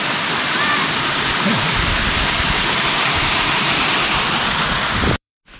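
Small creek spilling over layered rock ledges: a steady rush of water that cuts off suddenly about five and a half seconds in.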